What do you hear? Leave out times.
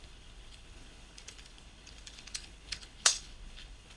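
Typing on a computer keyboard: scattered, fairly quiet key clicks.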